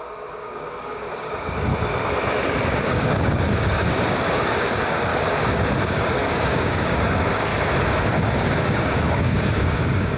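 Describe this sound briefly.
PKP Intercity ED250 Pendolino electric high-speed train running through the station without stopping.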